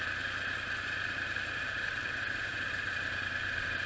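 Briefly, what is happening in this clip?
Quad bike engine running steadily while being ridden along a road.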